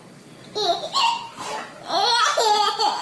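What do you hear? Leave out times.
A baby laughing in repeated fits of giggles, with an adult laughing along.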